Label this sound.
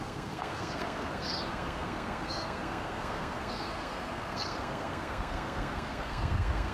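bird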